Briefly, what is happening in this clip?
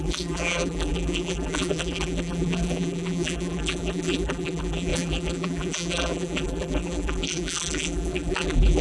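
A person eating close to the microphone.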